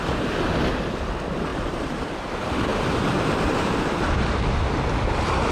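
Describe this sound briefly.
Small waves breaking and washing up the sand at the shoreline, with wind buffeting the microphone.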